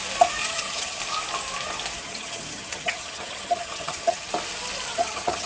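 Sliced onions frying in hot oil in a nonstick kadhai: a steady, even sizzle, with a few sharp ticks as they are stirred with a wooden spatula.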